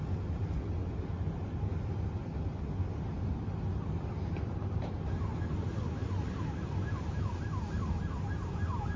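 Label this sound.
siren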